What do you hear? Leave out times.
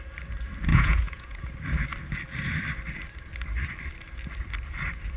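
Skis sliding over snow, with uneven rumbling wind noise on the action camera's microphone.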